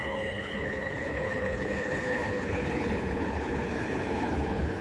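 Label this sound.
train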